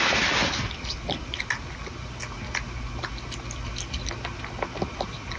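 A cat eating from a ceramic bowl: faint chewing and licking clicks, scattered and irregular, after a brief soft rush of noise in the first second.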